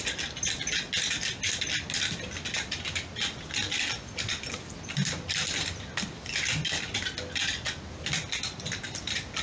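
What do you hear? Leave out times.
Nunchucks being swung and twirled: their metal chain rattles and clicks rapidly and unevenly, with a few short pauses.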